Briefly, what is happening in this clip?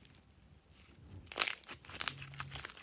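Glossy slime squeezed out of a mesh-netted balloon and kneaded by hand: sticky crackling and popping clicks that come in bursts, with quieter stretches between.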